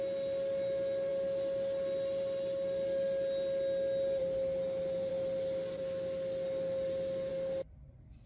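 Sandblasting gun firing compressed air and abrasive in a blast cabinet: a loud, steady hiss with a steady whine underneath, stripping red paint off a small model car panel down to bare metal. It cuts off suddenly near the end.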